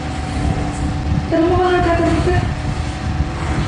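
Steady low hum of the room with a faint steady tone above it. A woman's voice sounds for about a second, starting about one and a half seconds in, too brief or unclear to make out words.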